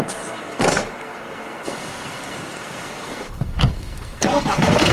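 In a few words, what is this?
car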